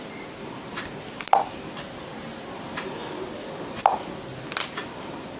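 Short, sharp clicks from tapping an Android smartphone's touchscreen while opening apps. The two loudest come about one and a half seconds in and about four seconds in, with a smaller double click soon after and a few faint ticks between, over a low room hiss.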